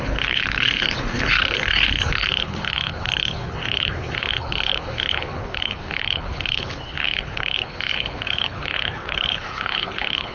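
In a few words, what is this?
frog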